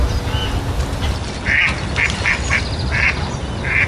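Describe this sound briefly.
Flying waterfowl calling.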